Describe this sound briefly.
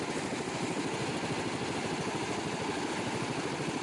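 Helicopter running at close range: a loud, steady rush of turbine engine and rotor noise.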